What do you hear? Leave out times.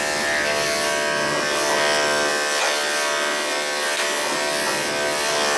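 Electric dog-grooming clippers fitted with a half-inch guard comb, running with a steady buzz while clipping a Yorkshire terrier's coat, with a few brief clicks.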